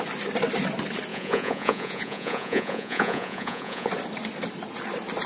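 Bullocks' hooves and the plough splashing and squelching through wet mud and standing water, in irregular wet slaps and patters.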